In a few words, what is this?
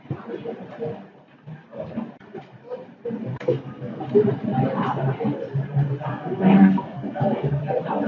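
speech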